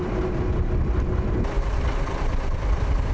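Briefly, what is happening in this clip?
Small fishing boat's engine running, a steady low rumble.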